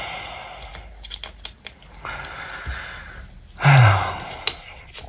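A man breathing out and sighing, with a short voiced sigh about three and a half seconds in that falls in pitch. Faint small metallic clicks come from a precision screwdriver working the knife's tiny screws.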